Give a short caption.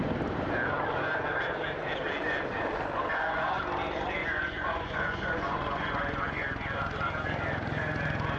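RNLAF AH-64D Apache attack helicopter flying a display pass, its twin turboshaft engines and rotors running steadily, with a voice speaking over it.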